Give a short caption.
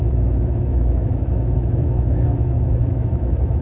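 Concrete mixer truck's diesel engine running steadily, a continuous low rumble.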